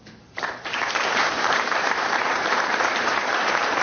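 Audience applauding, breaking out about half a second in and then holding steady.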